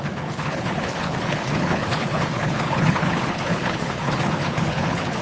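Rain on a car's windshield with wet-road noise, heard from inside the moving car: a steady hiss with faint scattered drop ticks over a low hum.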